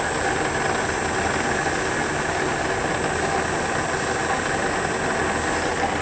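Electric machinery running steadily: a low, even hum with a thin, high, unchanging whine over it.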